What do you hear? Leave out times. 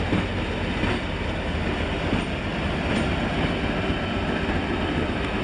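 Diesel engines of two coupled shunting locomotives, a CP 1400-class and a CP 1150-class, running under power as they pull away and draw near, growing steadily louder.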